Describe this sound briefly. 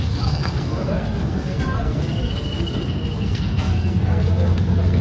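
Outdoor street ambience.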